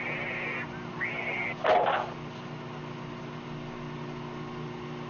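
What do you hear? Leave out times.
Microwave oven running with a steady hum.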